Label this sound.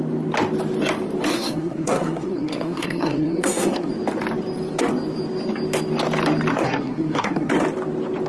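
scrap metal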